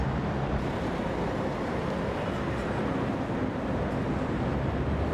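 Steady low background rumble with a faint hum, unbroken throughout.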